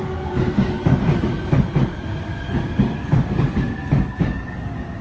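Electric passenger train moving along the platform, its wheels clacking over the rail joints in a steady run of knocks, with a thin whine rising slowly in pitch.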